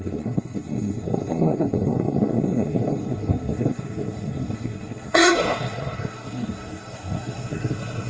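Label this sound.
train horn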